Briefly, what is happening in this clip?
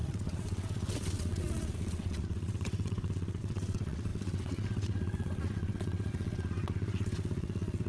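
Komodo dragons tearing at a goat carcass: scattered cracks and crunches of flesh and bone being torn, over a steady low hum.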